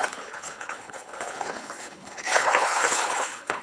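Cardboard product box being handled and opened by hand: rustling, scraping cardboard with small clicks, louder for about a second as the inner box slides out of its outer sleeve about two and a half seconds in.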